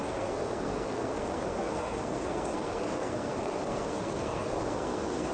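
Pine forest ambience: a steady soft hiss with a few faint, short chirping bird notes at irregular intervals, and faint high ticking.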